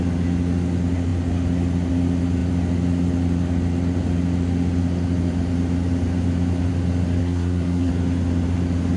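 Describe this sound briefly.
Cabin noise of a Cessna Caravan in flight: its single PT6A turboprop engine and propeller make a steady, loud, low drone with several steady humming tones above it.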